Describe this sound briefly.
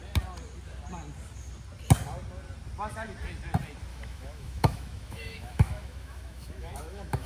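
A volleyball struck by players' hands and forearms during a rally.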